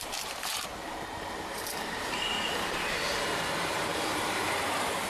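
Steady hum of road traffic and vehicle engines, with a couple of light clicks about half a second in.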